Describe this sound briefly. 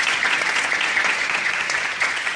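Audience applauding.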